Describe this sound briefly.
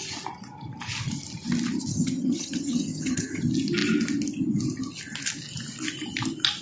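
Mother dog and puppies eating scraps off a tiled floor: wet chewing, licking and smacking with many small clicks.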